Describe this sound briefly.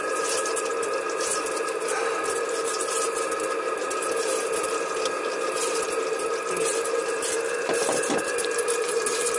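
Live-steam model boiler and engine under low steam pressure: a steady hiss of steam with thin, wavering whistle tones held underneath, as the steam whistle tries to sound but doesn't fully blow, needing freeing up. A few light clicks come through.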